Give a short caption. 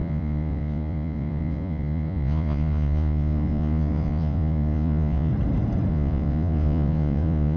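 Steady rumble of a Boeing 737-900ER's CFM56-7B engines and airflow heard from inside the passenger cabin during landing, with a faint high steady whine over the deep noise.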